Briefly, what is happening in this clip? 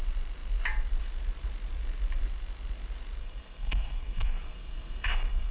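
Metal clicks and clunks of a Jeep Wrangler front brake caliper and pads being fitted back over the disc rotor and seated. There are about half a dozen sharp knocks spread out, one clink ringing briefly, over a steady low hum.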